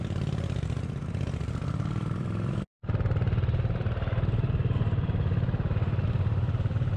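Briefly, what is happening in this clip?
Off-road vehicle engine running under varying throttle, its pitch rising and falling again and again.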